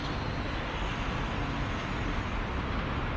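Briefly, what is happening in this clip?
Street traffic.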